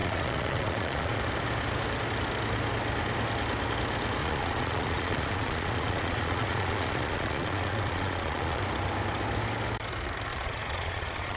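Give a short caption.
Diesel tractor engines running steadily under load while working the soil.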